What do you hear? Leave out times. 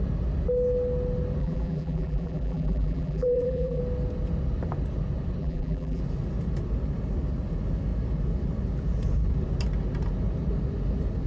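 Jet airliner cabin during taxi: steady low rumble of the engines at idle and the rolling aircraft, heard from a window seat over the wing.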